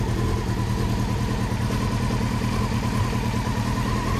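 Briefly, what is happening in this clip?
Honda CBR900RR Fireblade's inline-four engine idling steadily.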